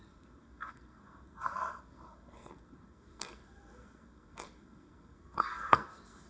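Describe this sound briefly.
A small child slurping milk and cereal straight from a stainless steel bowl: a few separate slurps and breaths, with light clicks of a spoon against the metal.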